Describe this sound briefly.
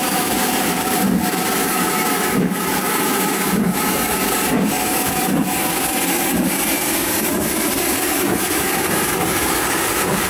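LNER B1 class two-cylinder steam locomotive hissing steam.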